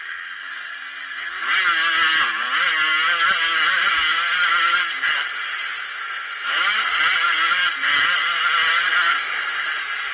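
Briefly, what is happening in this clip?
Motocross bike engine heard from on board, revving hard and falling off as the rider opens and closes the throttle around the dirt track: four loud stretches of climbing engine pitch between quieter off-throttle stretches.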